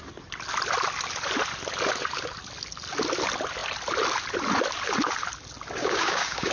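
Feet wading and stamping through shallow muddy water, a run of irregular sloshing splashes beginning about half a second in.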